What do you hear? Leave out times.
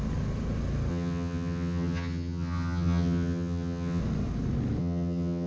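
Polaris 1000 ATV engine running at steady trail speed.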